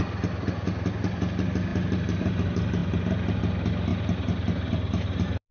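Auto-rickshaw's single-cylinder engine idling, a steady rapid chug of about seven beats a second. It breaks off abruptly near the end.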